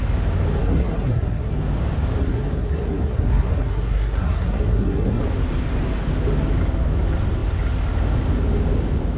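Volvo Penta D2-75 marine diesel running steadily under load, driving the yacht at close to its top speed, with wind buffeting the microphone and water rushing along the hull.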